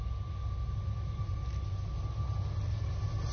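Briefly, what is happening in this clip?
Intermodal freight train approaching and rolling past close by.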